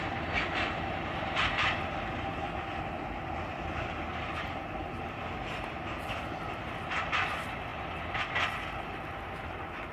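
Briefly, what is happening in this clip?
Freight train of tank wagons rolling away: a steady rumble of wheels on rail that slowly fades.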